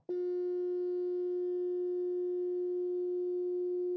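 Loud, steady 358 Hz test tone from an amplifier speaker, played from a phone tone generator to drive a fiddle top plate at its mode 5 resonance so the sprinkled particles form a Chladni pattern. The tone starts abruptly about a third of a second in and holds without changing.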